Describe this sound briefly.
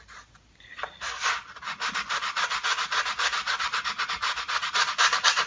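Hand sanding of laser-cut wooden wing ribs with sandpaper.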